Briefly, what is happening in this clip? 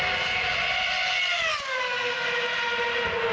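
Ferrari F10 Formula 1 car's high-revving 2.4-litre V8 engine running at high revs as the car passes.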